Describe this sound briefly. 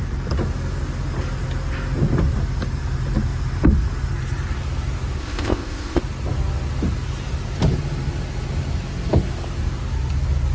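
Clicks and knocks from switches and trim in a 2013 Honda CR-V's cabin over a steady low hum, with a faint power-window motor running at times.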